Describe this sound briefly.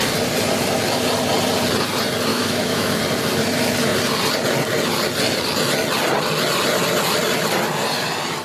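Handheld gas blowtorch burning with a steady hiss as it is played over a plucked partridge to singe off the last of the down and feathers.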